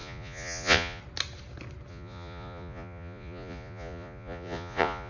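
Cardboard watch-box packaging being handled and opened: a few sharp knocks and clicks, the loudest about half a second in with a short rustle, and two more near the end, over a low steady hum.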